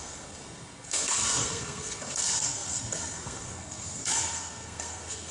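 Badminton racket strings striking a shuttlecock four times in a rally, sharp hits about one and a half to two seconds apart, each ringing briefly in a large hall.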